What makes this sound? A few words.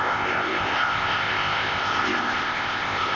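lathe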